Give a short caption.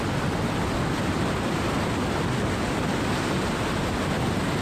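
Ocean surf on a beach, a steady, even wash of waves with no single crash standing out.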